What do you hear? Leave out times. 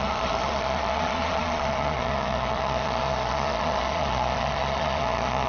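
Jet airliner's engines running at idle: a steady high whine over a low rumble.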